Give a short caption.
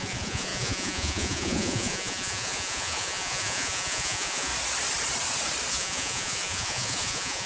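Heavy rain falling steadily.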